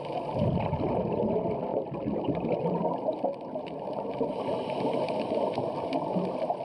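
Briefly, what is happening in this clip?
Underwater scuba sound: divers' exhaled bubbles gurgling and rumbling steadily, heard muffled underwater.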